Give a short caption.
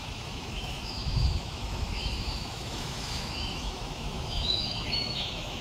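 Birds chirping in short high calls over a faint steady hiss of water spraying from the pole's jets onto the glass, with a low uneven rumble.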